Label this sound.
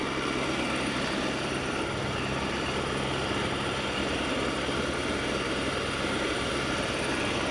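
helicopter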